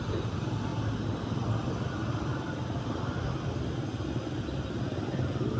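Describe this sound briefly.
Metro single-disc rotary scrubbing machine running steadily, its soft brush spinning over a foam-soaked carpet with a constant low motor hum.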